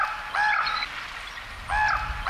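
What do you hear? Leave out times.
Forest birdsong from a phone field recording, played back as a sample through a Korg Electribe ESX-1 sampler as its sample start point is stepped along.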